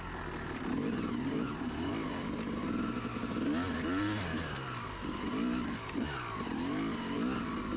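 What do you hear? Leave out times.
Dirt bike engine ridden on trail, its revs rising and falling again and again as the throttle is opened and closed.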